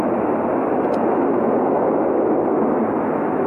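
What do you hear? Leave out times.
Twin-engine jet airliner on final approach, its engines and airframe a steady rushing roar that grows slowly louder as it comes closer.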